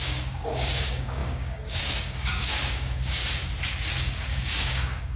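Rhythmic swishing strokes, about one and a half a second, over a faint steady low hum.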